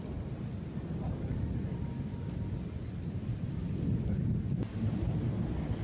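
Heavy rain falling in a severe thunderstorm, with a low, continuous rumble of thunder that swells about three and a half seconds in.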